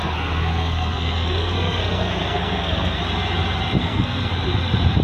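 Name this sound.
diesel engine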